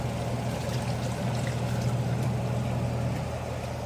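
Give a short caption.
Twin-tub washing machine running.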